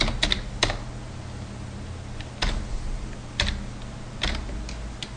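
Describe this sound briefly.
Computer keyboard being typed on.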